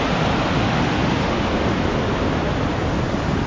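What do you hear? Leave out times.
Steady rushing of falling water from the Krka waterfalls.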